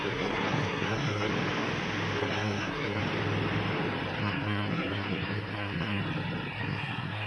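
Steady mechanical drone: a constant low hum over an even hiss, with no distinct knocks or handling sounds standing out.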